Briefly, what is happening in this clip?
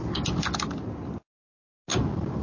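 Typing on a computer keyboard.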